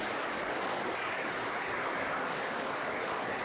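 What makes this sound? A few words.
applause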